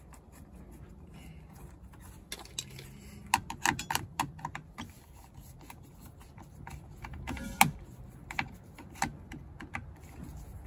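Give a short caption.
Irregular small clicks and taps of hands and a screwdriver working a plastic trailer-hitch electrical socket, turning a screw to clamp a wire.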